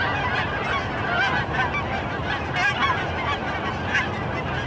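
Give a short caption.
Large flock of Canada geese honking as they circle and land, many calls overlapping in a continuous clamour.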